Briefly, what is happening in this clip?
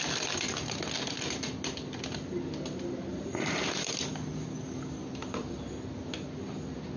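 Thin clear plastic bag crinkling as it is handled and worked open. The crinkling comes in spells.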